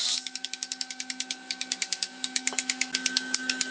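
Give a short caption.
Workshop machine humming steadily.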